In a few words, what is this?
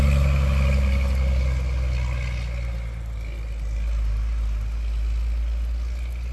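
plow truck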